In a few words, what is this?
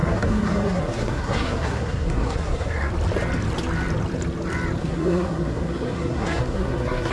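boat engine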